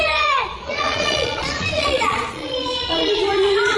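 Young children shouting and squealing at play, their high-pitched voices rising and falling in pitch, with one long held call near the end.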